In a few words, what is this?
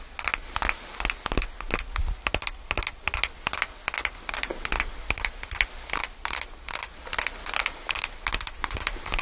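makeup container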